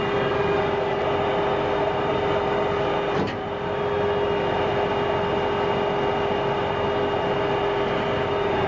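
John Deere 8320RT track tractor's diesel engine running steadily at the rear of the tractor, with a constant whine over the engine note. A single sharp click about three and a half seconds in.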